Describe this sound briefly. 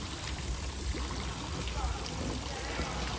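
Steady rush of running water from a stream or small waterfall, with a low rumble underneath.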